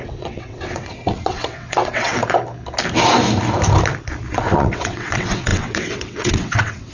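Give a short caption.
Hands handling a plastic toy coin bank and alligator-clip test leads: scattered clicks, knocks and rustles.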